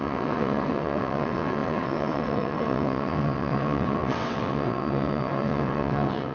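A train running on rails: a steady rush of wheel-and-rail noise, with thin high squealing tones that come and go in the middle. It breaks off abruptly near the end.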